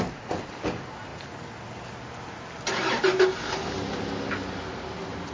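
Three sharp knocks, then a car or truck engine that starts with a short burst about two and a half seconds in and settles into a steady idle.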